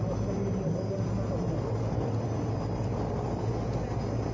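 Mi-17 military helicopter running overhead: a steady, loud drone of rotors and turbine engines.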